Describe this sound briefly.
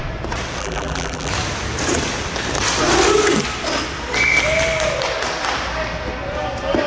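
Inline roller hockey game sounds: scattered knocks and clacks of sticks, puck and goalie pads in play, with players' voices calling out across the rink.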